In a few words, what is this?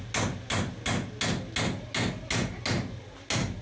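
hammer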